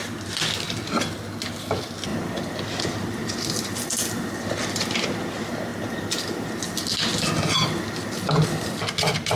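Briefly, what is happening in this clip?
Kitchen knife finely shredding the white part of a Japanese long onion on a hiba-wood cutting board.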